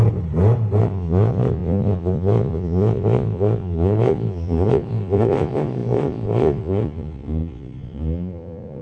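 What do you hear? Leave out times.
Nissan 240SX drift car engine running at low speed with repeated short throttle blips as it creeps up the ramps into the trailer.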